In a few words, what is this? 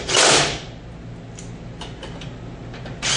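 cordless drill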